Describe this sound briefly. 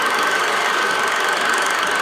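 A film projector running steadily, a constant mechanical whirr with a high whine; the silent 8mm film carries no sound of the steam locomotive on screen.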